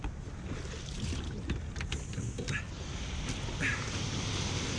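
Shallow surf washing and fizzing around a kayak, with wind buffeting the microphone and a few small splashes or knocks against the hull. The wash grows a little louder about three seconds in.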